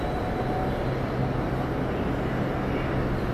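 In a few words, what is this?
metro train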